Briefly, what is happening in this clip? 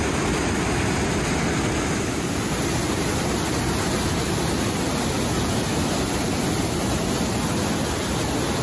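The Rhine Falls, a large river waterfall, rushing loudly and steadily, a dense even roar of falling water.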